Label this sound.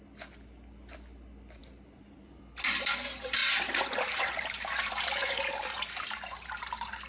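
pouring water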